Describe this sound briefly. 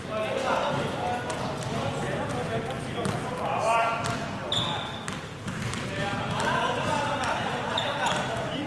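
Basketball game sounds in a large indoor hall: a ball bouncing on the court now and then, under players' and spectators' voices calling out.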